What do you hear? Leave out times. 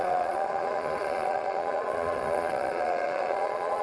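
Steady motor drone heard underwater.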